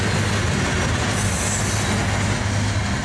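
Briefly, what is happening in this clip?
CSX covered hopper cars of a freight train rolling past at close range: a steady rumble of wheels on rail with clickety-clack and a few brief high wheel squeals.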